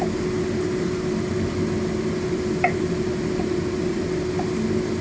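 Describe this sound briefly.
Kitchen knife cutting a block of luncheon meat into cubes on a wooden chopping board.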